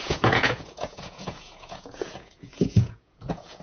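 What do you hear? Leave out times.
A small cardboard box being handled: its lid slid open, the contents lifted out and the box set down on a wooden table.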